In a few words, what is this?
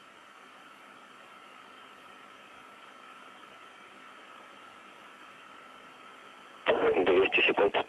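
radio hiss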